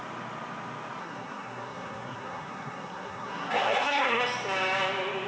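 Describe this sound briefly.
A waiting crowd murmurs, with scattered voices and a steady high-pitched hum.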